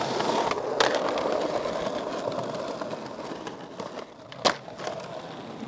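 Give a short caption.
Skateboard wheels rolling on concrete, with a few sharp clacks of the board.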